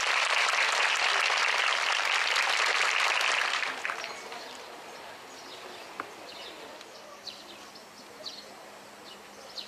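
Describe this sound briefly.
A crowd clapping in two long spells.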